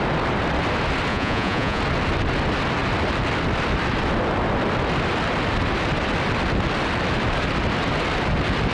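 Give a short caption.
Loud, steady wind noise over a motorcycle-mounted camera's microphone at road speed, with the Yamaha XT600E's single-cylinder engine running underneath.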